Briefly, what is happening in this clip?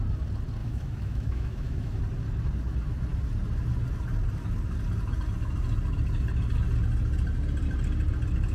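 Car engines running in slow street traffic, a steady low rumble.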